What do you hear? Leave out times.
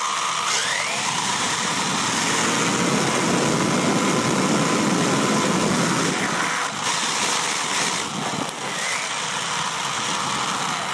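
HPI WR8 Flux radio-controlled rally car's brushless electric motor and geared drivetrain whining under throttle, with tyre and road noise, heard up close from a phone mounted on the car's shock tower.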